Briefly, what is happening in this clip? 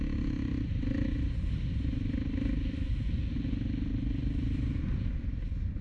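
Honda TRX400EX quad's single-cylinder four-stroke engine running under throttle while riding.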